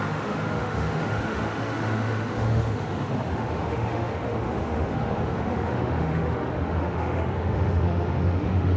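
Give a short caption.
Diesel railcar engines at a station: a steady low engine rumble.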